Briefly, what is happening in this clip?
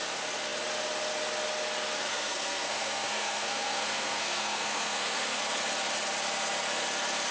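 Simplicity garden tractor's engine running steadily on a test run after its bevel gearbox repair.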